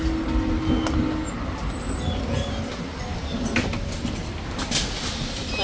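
Edison Motors Smart 093 electric city bus at close range: a low steady rumble, with a hum that stops about a second in. A couple of sharp knocks come about three and a half and four and a half seconds in.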